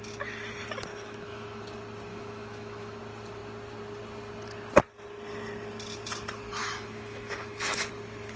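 Steady low mechanical hum of a household appliance in a small room, with faint rustles and taps of a phone being handled and one sharp knock about five seconds in.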